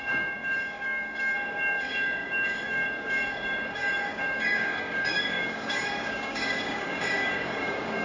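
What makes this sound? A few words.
locomotive bell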